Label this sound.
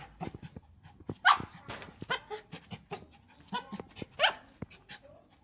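dog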